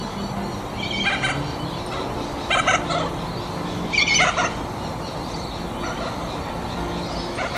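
A bird calling in three short, harsh bursts over a faint low hum.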